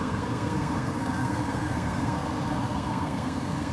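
Steady low machine-like rumble with a faint hum.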